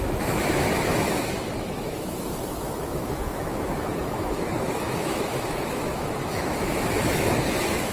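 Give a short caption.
Ocean surf breaking and washing up the sand, swelling and easing with each wave, with wind buffeting the microphone.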